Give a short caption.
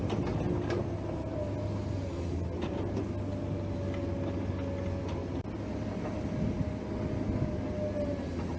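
Truck-engine drone for the remote-control dump truck and excavator at work, several steady tones wavering slightly, with scattered clicks.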